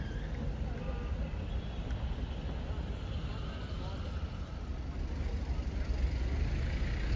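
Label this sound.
traffic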